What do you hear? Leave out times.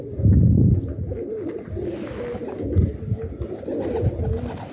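Domestic pigeons cooing continuously.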